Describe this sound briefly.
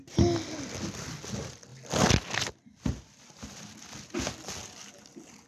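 Rustling and bumping of hands handling the recording phone right at its microphone.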